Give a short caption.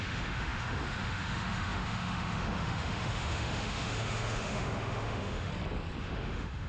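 Oliver tractor's diesel engine running steadily while driving through snow, heard close up from the driver's seat.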